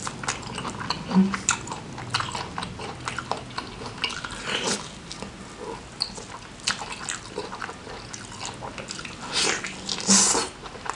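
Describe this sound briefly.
Close-miked eating: wet chewing, lip smacking and biting into a piece of tripe and rice eaten by hand.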